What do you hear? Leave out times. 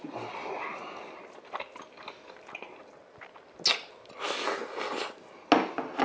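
A person eating Chapagetti black-bean noodles with chunks of beef sirloin.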